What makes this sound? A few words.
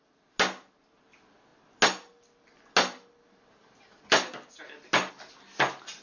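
sippy cup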